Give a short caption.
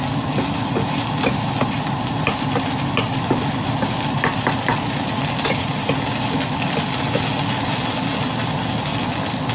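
Oil sizzling in a frying pan.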